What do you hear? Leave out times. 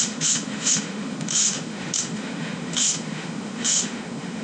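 Ratcheting wrench clicking on its return strokes while it turns a pair of locked-together M8 nuts to run a cylinder stud into the engine crankcase.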